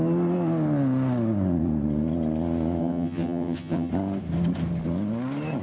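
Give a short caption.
Class 9 off-road race buggy's air-cooled Volkswagen engine revving hard under racing throttle, its pitch climbing and dropping again and again with throttle and gear changes.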